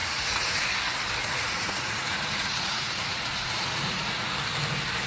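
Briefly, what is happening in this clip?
HO scale model locomotive hauling three cabooses around the track, a steady rattling hiss of metal wheels on rail and the small motor's whir that swells and fades as the train moves around the layout.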